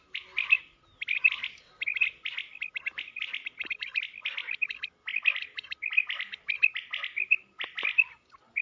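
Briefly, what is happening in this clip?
Common quail calling: a continuous run of short, high, clipped notes in quick groups of two or three, repeated over and over with hardly a pause.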